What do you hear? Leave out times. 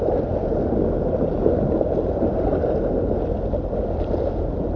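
Small sea waves washing and splashing against a rock shore, a steady rushing sound that swells slightly now and then.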